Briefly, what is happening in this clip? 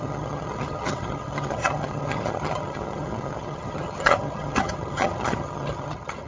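A steady machine hum with a few fixed tones runs throughout.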